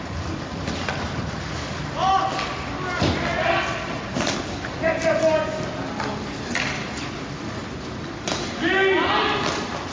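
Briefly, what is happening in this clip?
Voices calling and shouting across a ball hockey rink, with frequent sharp clacks and thuds of sticks and the plastic ball, some hitting the boards.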